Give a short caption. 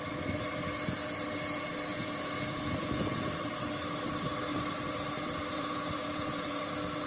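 An engine or motor running steadily.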